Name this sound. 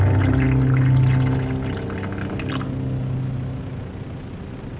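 pouring water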